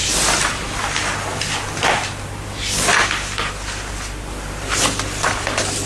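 Paper rustling as sheets are handled and pages turned, several short swishes, over a steady low hum.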